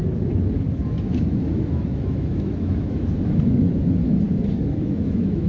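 Outdoor city street ambience: a steady low rumble, typical of distant traffic.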